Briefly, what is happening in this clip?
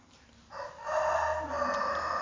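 A rooster crowing.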